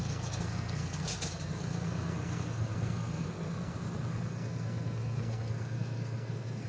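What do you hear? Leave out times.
Deutz-Fahr 4050E tractor's diesel engine running at a steady speed while pulling a round straw baler.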